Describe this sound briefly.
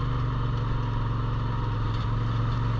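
A vehicle engine running steadily under way, with a constant hum and road noise.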